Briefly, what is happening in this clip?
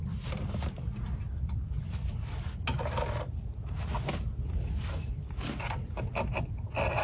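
Hand file being stroked across the cutters of a Stihl 460 chainsaw's chain to sharpen it. Faint strokes come first.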